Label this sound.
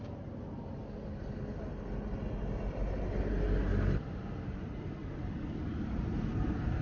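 tractor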